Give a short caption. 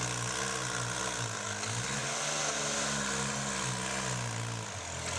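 Sonalika DI 22 mini tractor's diesel engine running hard while pulling a harrow.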